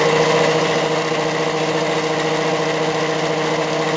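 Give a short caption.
Metal lathe motor and spindle running steadily, a mechanical hum with a constant whine.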